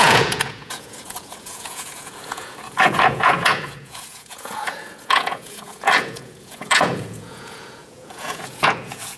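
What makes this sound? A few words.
power wrench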